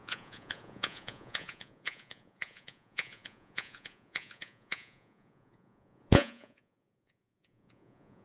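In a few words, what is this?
pellet gun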